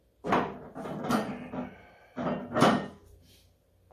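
Plate-loaded IronMind Little Big Horn lift knocking and clanking, metal on metal: two loud bursts about two seconds apart as the loaded horn is pulled up off the plate stack and set back down.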